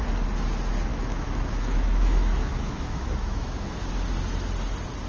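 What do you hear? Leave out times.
Street traffic noise.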